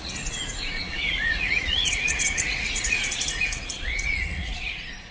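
Small birds chirping and twittering in quick, rising and falling notes, over a busy background of insect-like clicking and a low rumble that swells briefly near the end.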